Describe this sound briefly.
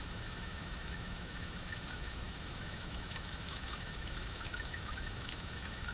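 Long rainstick standing on end, its fill trickling down inside in a faint, continuous patter of tiny ticks, like light rain.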